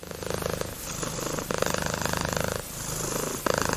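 A domestic cat purring, a fast steady rumble that swells and eases every second or so as it breathes in and out.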